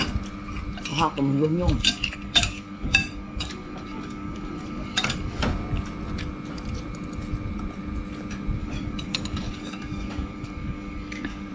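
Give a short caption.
Metal spoons clinking and scraping against ceramic bowls while people eat.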